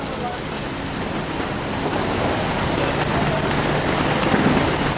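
Heavy hurricane rain pouring down steadily, an even hiss.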